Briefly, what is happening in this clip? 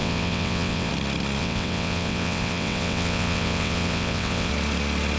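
Husqvarna 353 two-stroke chainsaw starting in the cold and running steadily, with its carburettor's low and high mixture screws opened up past the limiter stops to richen it for freezing weather.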